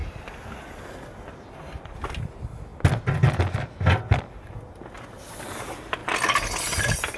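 Metal clinks and knocks as a VW Golf Mk5 front brake caliper is lifted off the disc and handled: a few knocks about three and four seconds in, then a second or so of scraping and rattling, and sharp clicks near the end.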